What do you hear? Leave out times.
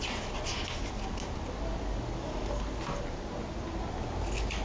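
Pages of a comic book being turned by hand: several short, crisp paper rustles and flicks in small clusters, over a steady background hiss.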